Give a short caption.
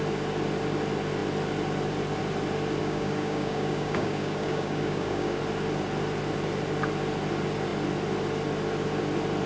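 Samsung microwave oven running, a steady hum as it heats a raw egg in its shell.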